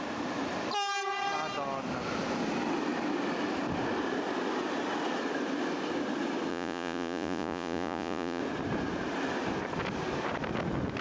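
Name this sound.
freight train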